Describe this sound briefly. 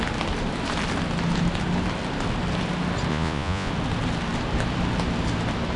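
Steady city street noise, traffic on rain-wet roads, with wind rumbling on the microphone.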